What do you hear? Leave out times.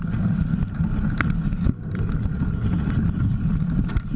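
Steady rumble of a mountain bike riding over a rough trail, picked up by a camera mounted on the bike, with wind buffeting the microphone and a few faint clicks and knocks.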